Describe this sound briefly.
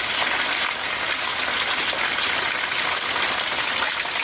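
Steady rain falling, an even, unbroken sound of many drops.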